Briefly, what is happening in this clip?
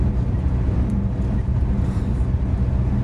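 Steady drone of a car's engine and tyres on the road, heard from inside the moving car, with a constant low hum.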